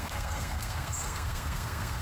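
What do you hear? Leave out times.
Light rain falling on floodwater, drops pattering on the standing water over a steady low rumble.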